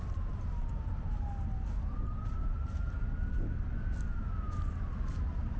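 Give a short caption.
Emergency vehicle siren wailing.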